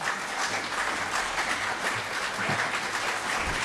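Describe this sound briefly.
Audience applause breaking out after the final string notes of a live piece.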